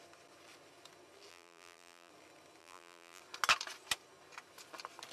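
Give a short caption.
A faint steady hum.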